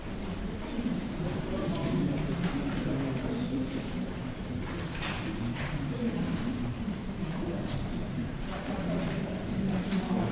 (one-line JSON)
{"title": "Hof van Busleyden, Mechelen, België - It almost seemed a lily", "date": "2019-02-02 15:13:00", "description": "[Zoom H4n Pro] Berlinde De Bruyckere exposition in the cellar of Hof van Busleyden museum.", "latitude": "51.03", "longitude": "4.48", "altitude": "6", "timezone": "Europe/Brussels"}